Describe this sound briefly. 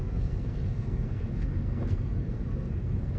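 Steady low rumble of a car's engine and tyres heard from inside the cabin as the car drives slowly.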